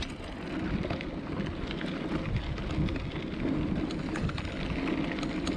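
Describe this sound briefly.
Bicycle riding noise heard from a chest-mounted camera: tyres rolling over the path, with frequent small rattles and knocks from the bike and a low rumble.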